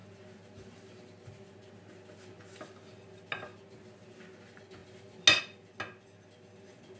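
Long wooden rolling pin knocking against a hard countertop as dough is rolled out: three knocks, the loudest about five seconds in with a short ring, over a steady low hum.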